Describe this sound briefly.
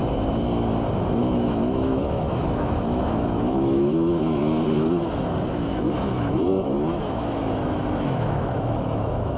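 Yamaha YZ450F's four-stroke single-cylinder engine under way on a motocross track, revving up and backing off again and again as the rider works the throttle and gears.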